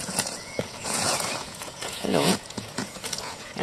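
A baby pine marten eating wet food from a bowl: small, irregular clicks and rustles of chewing and licking, with a short falling murmur of a voice about two seconds in.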